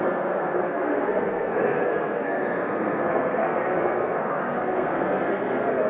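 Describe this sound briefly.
Steady babble of many people talking at once in a large hall, with no single voice standing out.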